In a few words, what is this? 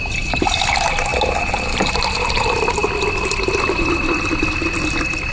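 pouring water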